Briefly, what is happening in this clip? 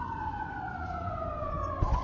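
An emergency vehicle's siren wailing.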